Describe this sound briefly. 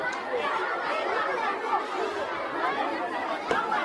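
A crowd of schoolchildren chattering and calling out all at once, many overlapping voices in a dense, steady hubbub.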